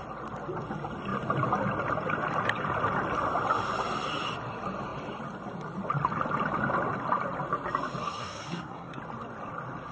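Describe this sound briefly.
A scuba diver breathing through a regulator underwater: a short hiss on each inhale.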